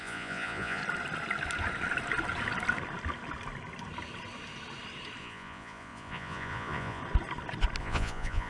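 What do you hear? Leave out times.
Underwater sound of scuba breathing through a regulator.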